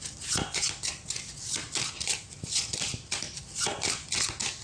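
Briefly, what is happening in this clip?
A deck of game cards being shuffled by hand.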